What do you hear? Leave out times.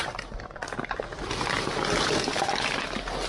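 Household rubbish crunching, crackling and rustling as someone clambers over heaps of plastic bottles, plastic bags and cardboard: an irregular run of crackles and knocks.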